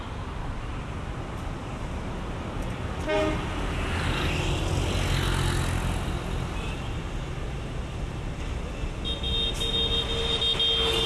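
Steady low engine rumble of traffic, with a brief horn toot about three and a half seconds in and a longer horn blast of several notes near the end.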